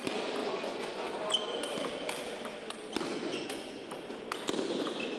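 Table tennis rally: the ball clicks sharply off the rackets and the table, a strike every half-second to second, over the steady hum of a busy sports hall.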